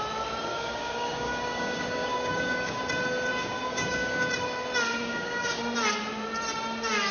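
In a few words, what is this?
electric planer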